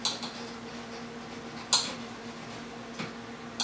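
Knife and fork clicking and scraping against a ceramic plate while cutting a baked pastry. There are about five short sharp clicks, the loudest about two seconds in, over a low steady hum.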